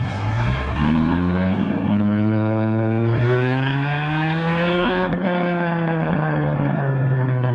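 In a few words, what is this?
car engine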